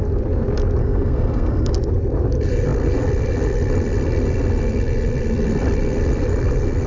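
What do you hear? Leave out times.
A vehicle driving along a concrete road, heard from a camera mounted low on it: steady engine hum and heavy road rumble.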